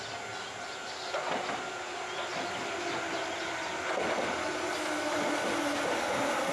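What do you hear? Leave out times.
Shizuoka Railway 1000 series electric train pulling into a station: wheels clacking over rail joints and a motor whine falling in pitch as it brakes.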